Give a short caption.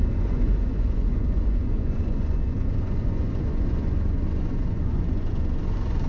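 Airbus A320 jet engines at takeoff thrust, heard inside the cabin during the takeoff roll: a steady, loud deep rumble with thin steady whining tones on top.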